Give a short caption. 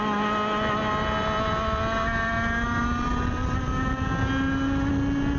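Ital Sistem SL21 100cc single-cylinder two-stroke kart engine, running through an old TKM exhaust, revving at high speed on track. Its pitch climbs steadily along each straight and drops sharply when the driver lifts off for corners, several times over.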